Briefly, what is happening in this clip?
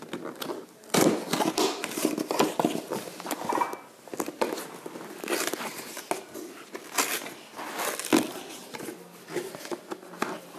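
A cardboard toy box being torn open by hand from the side: ripping and crinkling of cardboard and packaging, with several sharp knocks and clicks as it gives way.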